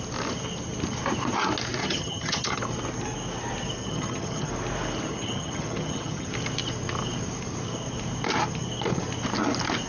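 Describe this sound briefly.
Steady high chirring of night insects, with scattered sharp knocks and clatters as a metal basin and wire-mesh crates are handled.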